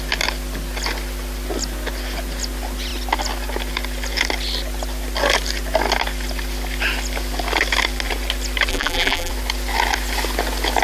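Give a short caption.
Spotted hyaena crunching buffalo bones, recorded close up: irregular sharp cracks and crunches of bone in the jaws, coming in clusters with short quieter gaps between.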